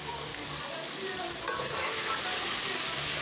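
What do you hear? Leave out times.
Food sizzling in hot oil in a pan, with a few sharp knocks of a utensil as it is stirred.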